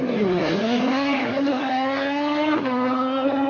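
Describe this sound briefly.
Suzuki Hayabusa inline-four drag bikes idling at the starting line.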